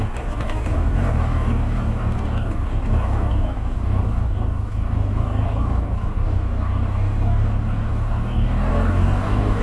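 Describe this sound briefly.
Benelli motorcycle engine running steadily under way on a gravel road, with road and wind noise around it.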